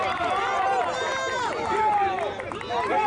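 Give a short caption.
Spectators shouting and cheering excitedly over one another during a live baseball play.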